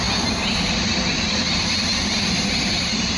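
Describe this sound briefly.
Steady rumbling noise with a low hum, vehicle-like, under a high repeating insect trill.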